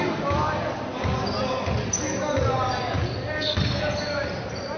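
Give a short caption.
Basketball game sounds in a gym: the ball dribbling and bouncing on a hardwood court, many short knocks throughout, over the steady chatter of spectators' voices.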